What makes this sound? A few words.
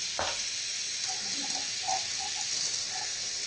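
hiss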